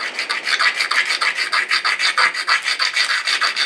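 A piece of quahog shell being ground by hand against a flat stone, shaping it: a quick, even run of gritty rasping strokes, back and forth.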